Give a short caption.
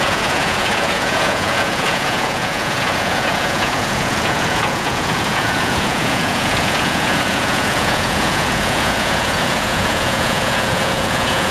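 Mobile triple-deck screening plant running steadily while screening asphalt millings: the engine's steady drone, mixed with the shaking and rattling of the vibrating screen decks and the material.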